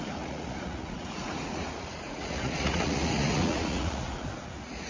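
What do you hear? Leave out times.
Small Lake Erie waves breaking and washing up a sand-and-pebble beach.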